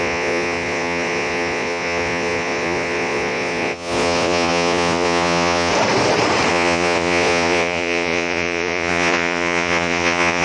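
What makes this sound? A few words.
stream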